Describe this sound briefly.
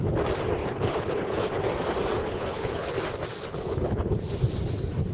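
Wind blowing across the microphone, a continuous rushing that swells in gusts several times and eases between them.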